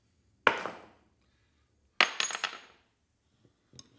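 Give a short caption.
Pieces of scrap metal clanking as they are dropped into a container.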